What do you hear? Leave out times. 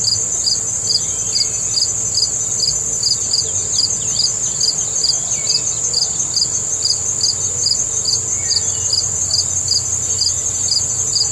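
Insects in a summer field.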